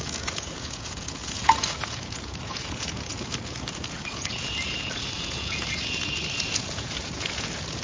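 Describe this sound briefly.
Small campfire of wood shavings and kindling catching and crackling.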